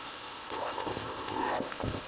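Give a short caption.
Chicken thighs and peas frying in a stainless steel pan with a steady sizzle, while chopped onion is scraped in from a cutting board.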